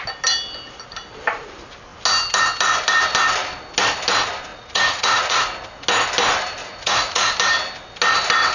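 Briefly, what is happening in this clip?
Hammer blows driving a gear down onto an upright Porsche 912 crankshaft through a metal driver.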